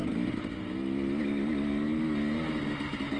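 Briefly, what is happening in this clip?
Motorcycle engine running steadily under way, its pitch rising and falling with the throttle.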